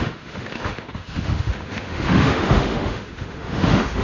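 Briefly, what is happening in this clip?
Loose soil and small stones poured out of a bag onto a heap, a gritty rushing patter of many small grains.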